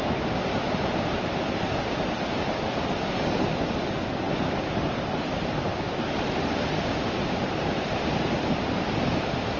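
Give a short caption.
Steady rushing tyre and wind noise from a car driving along the road.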